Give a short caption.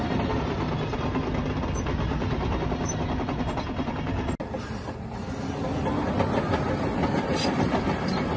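Shantui DH17C3 crawler bulldozer working: its diesel engine runs steadily under load, with the clatter of its steel tracks and a few sharp clanks.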